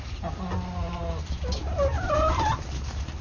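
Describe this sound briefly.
Hens clucking in a chicken coop, with a few short, drawn-out calls.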